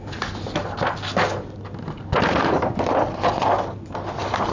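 Fingers brushing and rustling over a sheet of paper in irregular scrapes, loudest around the middle.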